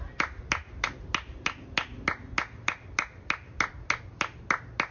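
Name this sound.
hand clapping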